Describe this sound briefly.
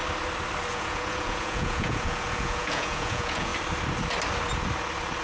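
John Deere backhoe's diesel engine running steadily while it digs, with a few sharp knocks from the work.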